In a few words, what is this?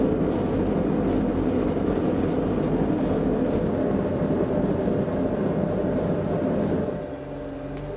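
gas forge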